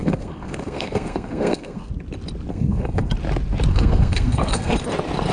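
Irregular knocks and clatter of handling on a plastic kayak and its gear, over a low wind rumble on the microphone.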